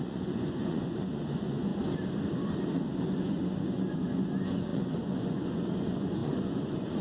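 Many sport motorcycle engines idling together in a packed queue, a dense steady rumble.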